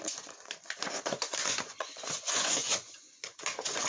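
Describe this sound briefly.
Clear plastic blister packaging and cardboard being torn and pried open by hand.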